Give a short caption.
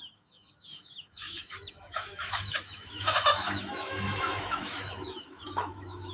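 Chickens clucking.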